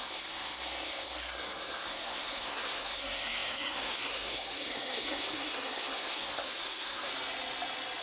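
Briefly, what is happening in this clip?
Parrot AR.Drone 2.0 quadcopter's electric motors and propellers whining in flight, the pitch wavering up and down as the throttle changes.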